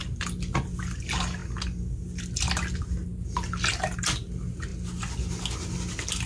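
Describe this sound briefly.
Water sloshing, splashing and dripping as a plastic gold pan is swirled and dipped in a tub of water, washing crushed ore down to the heavier material. The splashes come in many short strokes.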